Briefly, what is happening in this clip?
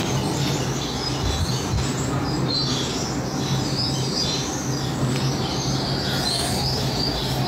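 Small finches chirping: a steady scatter of short, high chirps, a few of them louder, over a faint low hum.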